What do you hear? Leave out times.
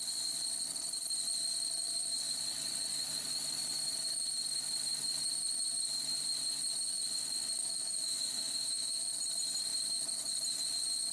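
Chinese mini lathe running while a large-diameter HSS twist drill cuts into a hardened steel bar.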